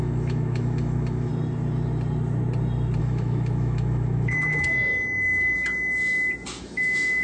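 Microwave oven running with a steady hum that stops about halfway through, followed at once by two long beeps signalling that the heating cycle is done.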